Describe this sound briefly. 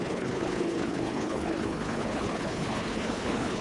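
MBB-Kawasaki BK117-A3 twin-turbine helicopter flying in and passing overhead: a steady rotor beat and turbine sound that grows steadily louder.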